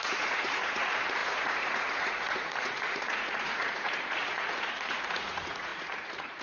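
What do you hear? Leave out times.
Audience applauding after a live performance.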